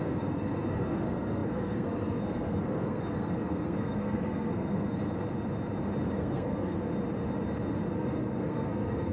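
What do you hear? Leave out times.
Steady cabin noise of an Airbus jet airliner in flight, heard inside the cabin by a window over the wing.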